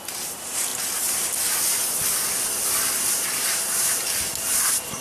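Wet soft sponge rubbed over a fresh cement parge coat, a steady hiss with a short dip near the end, as the surface is smoothed to a swirl finish.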